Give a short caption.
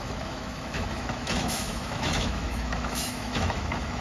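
Mack LR garbage truck with a McNeilus Contender front-loading body and Curotto Can running.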